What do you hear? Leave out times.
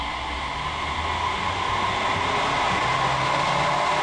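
JR Kyushu 817 series electric multiple unit pulling away from a station platform and gathering speed. Its traction motors whine in a rising pitch, and the sound grows steadily louder as the cars move past.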